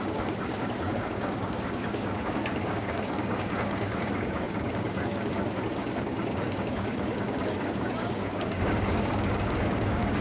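Vintage tractor engine idling steadily with a low, even rumble that grows louder about eight and a half seconds in.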